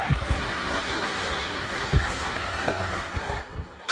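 Wind buffeting the microphone over the rumble of vans rolling in on gravel; a vehicle horn honks near the end.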